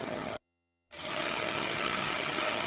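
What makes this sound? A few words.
printer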